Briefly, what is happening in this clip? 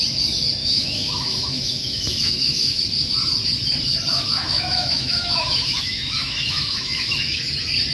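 A steady, high insect trill, like crickets, runs throughout, with birds chirping and calling in scattered short notes over it.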